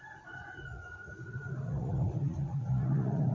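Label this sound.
animal call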